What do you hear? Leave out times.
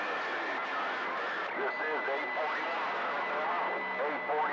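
CB radio receiver on channel 28 carrying weak, garbled voices from several distant skip stations talking over one another through static, with a steady whistle where their signals beat together; the whistle's pitch jumps a few times.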